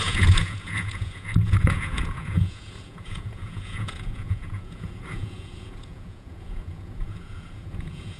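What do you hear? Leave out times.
Dirt bike crash.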